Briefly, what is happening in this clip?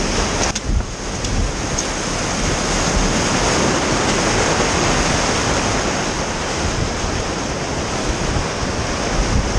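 Whitewater rapids rushing and churning around an inflatable raft, a loud, steady wash of river noise with a few brief surges.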